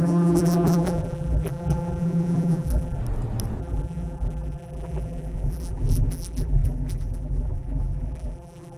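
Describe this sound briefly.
1963 Morris Mini Cooper's four-cylinder engine heard from inside the cabin while driving, pulling up through the gears.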